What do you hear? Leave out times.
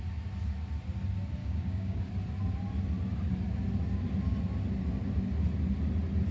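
Ottawa O-Train light rail car heard from inside as it pulls out of a station and accelerates.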